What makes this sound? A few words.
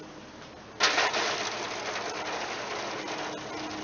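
pouring water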